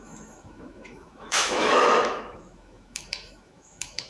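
Handling of i12 TWS earbuds and their plastic charging case: a short rustle about one and a half seconds in, then a few light plastic clicks as the earbuds are taken out of the case.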